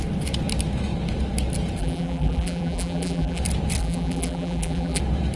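A small metal hand tool clicking and scraping against the chain and sprocket inside the opened engine side case of a Honda XR200, a run of light, irregular metallic clicks over a steady low hum.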